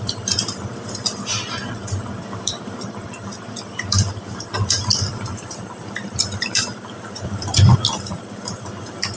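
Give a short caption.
A hand squeezing soaked tamarind in water in a steel bowl: faint, irregular small splashes and clicks of fingers against the metal, with a few soft thumps.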